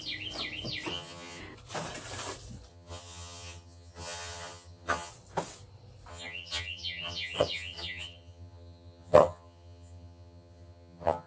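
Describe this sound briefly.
Bristle broom sweeping dry grit off wooden porch boards in short strokes.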